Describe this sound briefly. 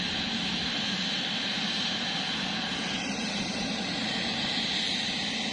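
Jet engines of a Boeing 777-300ER (GE90-115B) running steadily, with a high whine over a low rumble that shifts pitch slightly a few times.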